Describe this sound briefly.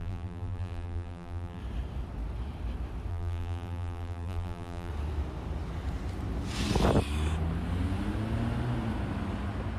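Steady low rumble of skateboard wheels rolling on the asphalt of a road underpass, with traffic around.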